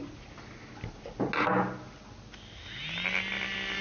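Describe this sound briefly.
Several light plastic clicks and one louder knock as the stirrer's case is screwed shut.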